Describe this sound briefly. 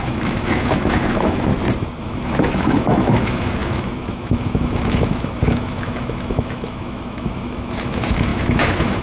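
Plastic packaging crinkling and rustling as it is handled in a cardboard box, in irregular bursts with small knocks.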